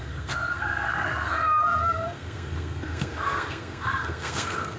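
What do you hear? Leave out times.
Cat meowing.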